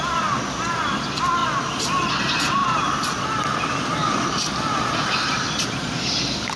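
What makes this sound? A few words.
bird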